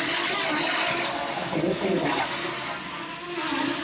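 Strong gusty wind rushing over the microphone, with the buzz of a DJI Mini 2 drone's propellers underneath, fading as the wind carries the drone away.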